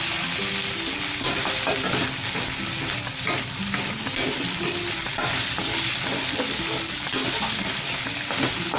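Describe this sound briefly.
Catfish pieces frying and sizzling in a wok as they are stir-fried, with a metal spatula scraping and clinking against the wok in short, irregular strokes.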